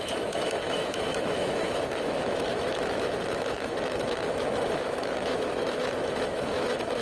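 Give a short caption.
A bicycle rolling along a paved path: a steady hum of tyre and road noise with scattered clicks and rattles, and a faint steady high tone.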